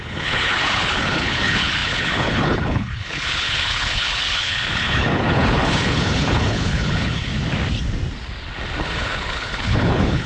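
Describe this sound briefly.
Skis carving down a freshly groomed, hard-packed piste.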